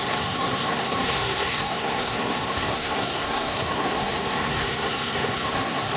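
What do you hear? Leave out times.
Wood lathe running with a steady motor hum while sandpaper is pressed against the spinning wooden spindle, a rough rubbing hiss.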